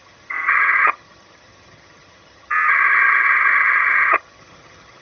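Two bursts of packet-radio data tones, a short one of about half a second and then a longer one of about a second and a half, each starting and cutting off abruptly.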